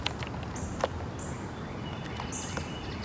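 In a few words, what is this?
bird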